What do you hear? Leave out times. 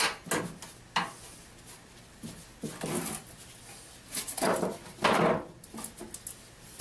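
Irregular clinks, knocks and short scrapes of metal tools and parts handled on a wooden workbench.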